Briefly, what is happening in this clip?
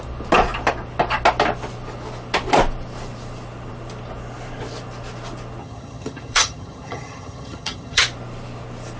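Hand tools being handled and set down in a workshop: scattered metallic clicks and knocks.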